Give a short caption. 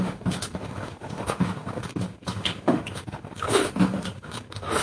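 Close-up eating sounds of two people eating rice and egg curry by hand: wet chewing and lip-smacking, with fingers mixing rice on the plates, as a steady run of irregular short smacks and clicks.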